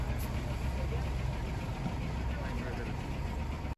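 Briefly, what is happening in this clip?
Diesel coach engines idling, a steady low rumble, with people's voices in the background.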